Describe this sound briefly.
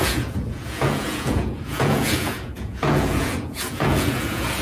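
Whirlpool top-load washer being dragged out from the wall in short jerks, its cabinet scraping and bumping on the floor.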